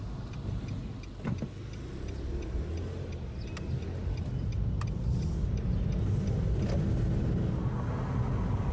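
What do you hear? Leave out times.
Car driving, heard from inside the cabin: a steady low engine and road-noise rumble.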